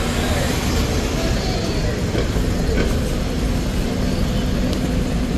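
City bus engine running steadily as the bus moves, over street traffic noise.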